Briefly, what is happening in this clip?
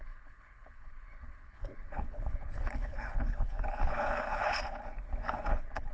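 Underwater sound picked up by a camera on a speargun: a low rumble of moving water with scattered clicks, knocks and scrapes as the gun, line and speared fish are handled.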